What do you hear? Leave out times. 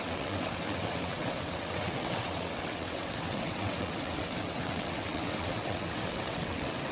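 Water rushing steadily over a river cascade, a dense even hiss.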